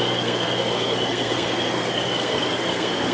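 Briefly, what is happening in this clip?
Steady outdoor ambience: a continuous high, rapidly pulsing trill of insects over soundtrack hiss and a low steady hum.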